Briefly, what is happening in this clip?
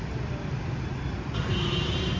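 Dense motorbike and scooter traffic with a steady engine drone.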